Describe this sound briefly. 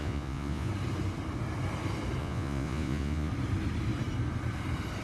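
Container wagons of a long freight train rushing past close by: a steady heavy rumble and hiss of steel wheels on the rails, with some wheel clatter.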